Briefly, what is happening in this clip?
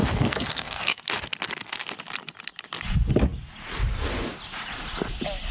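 Clicks, knocks and rustling from fishing tackle and a rod being handled in a fishing kayak.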